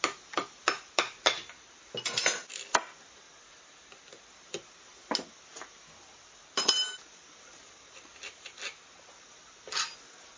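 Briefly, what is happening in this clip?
Hand tools working on a rusty scrap diesel engine: sharp metallic clinks and taps, often in quick runs of several, as a socket wrench turns on its bolts and a hammer strikes a bar against the engine block, with tools clattering as they are picked up and set down on the metal bench.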